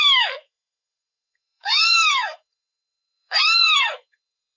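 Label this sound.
kitten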